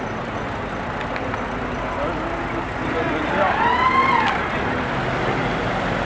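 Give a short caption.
Military vehicles driving past in a street parade, their engines running, over the chatter of a crowd lining the street.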